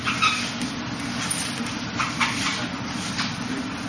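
Steady low background hum, with a few brief soft rustles about half a second in, around two and a half seconds in and near the end, as from clothing and hands moving during slow martial-arts form work.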